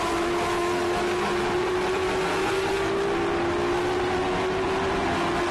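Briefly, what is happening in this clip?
A pack of race cars lapping an oval track, several engines running together in one loud, steady din whose pitches waver slightly.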